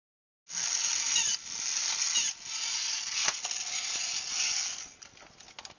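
Robot toy's small motor-driven gear mechanism grinding and straining as it tries to close the head, which is held back by the heavier 3D-printed replacement parts. The sound cuts in suddenly about half a second in, runs steadily with a couple of sharp clicks, and drops to scattered clicks near the end.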